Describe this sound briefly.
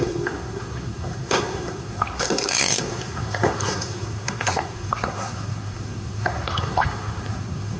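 Footsteps and creaking wood: scattered knocks and clicks with short squeaky creaks.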